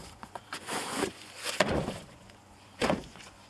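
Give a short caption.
A knife slicing and tearing through a cardboard box's tape and flaps.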